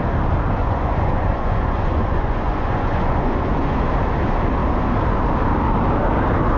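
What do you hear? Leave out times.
Wind buffeting the microphone while riding a bicycle along a road: a loud, steady rush of noise.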